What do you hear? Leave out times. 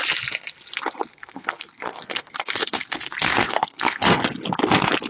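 Foil wrappers of football trading card packs being torn open and crinkled by hand: irregular bouts of crackling and rustling with short pauses between them.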